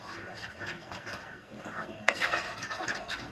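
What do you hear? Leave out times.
Metal spoon stirring and scraping thick gram-flour batter in a bowl: faint wet scraping with light clicks of the spoon against the bowl.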